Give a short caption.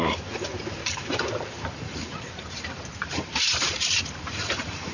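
Water buffalo eating chopped green fodder from a trough: irregular munching and rustling in the feed.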